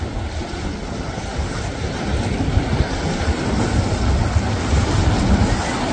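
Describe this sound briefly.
Large motor yacht passing close, its engines running with a steady low rumble under the rush of its bow wave and wake. Wind buffets the microphone throughout.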